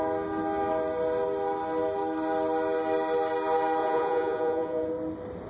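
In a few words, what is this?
train horn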